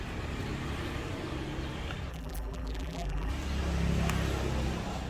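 Steady low rumble of road traffic that swells as a vehicle passes about three seconds in, with a couple of faint light clicks.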